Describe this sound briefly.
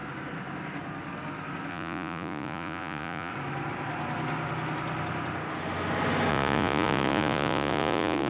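The six-cylinder 6.8-litre diesel of a John Deere 6210R tractor runs steadily under load while pulling a five-furrow reversible plough through the soil.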